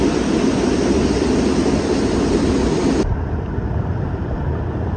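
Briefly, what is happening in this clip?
Loud, steady rush of a waterfall cascading over rock ledges.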